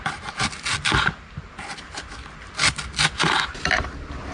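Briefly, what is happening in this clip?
Kitchen knife slicing an onion on a plastic cutting board: crisp cuts and knocks of the blade against the board, in three short bunches.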